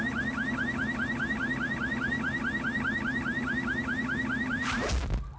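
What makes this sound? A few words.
car alarm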